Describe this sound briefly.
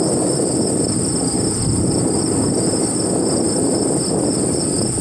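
Crickets and other insects trilling steadily at two high pitches, the lower one slightly pulsing, over a low rumbling outdoor noise.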